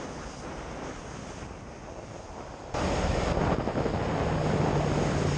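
Motorboat engine running with wind buffeting the microphone and water noise; the noise jumps louder about three seconds in, and a steady low engine hum comes through near the end.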